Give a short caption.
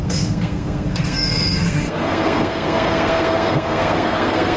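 Rumble of a passenger train heard from inside the carriage.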